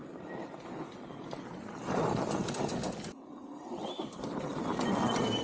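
Electric dirt bike, a Yamaha YZ85 frame converted to a 72 V mid-drive motor, riding past on a dirt trail: rough tyre and drivetrain noise with no engine note. The noise swells as the bike comes close, breaks off suddenly about three seconds in, then builds again.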